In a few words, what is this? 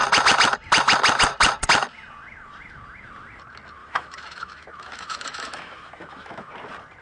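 airsoft gun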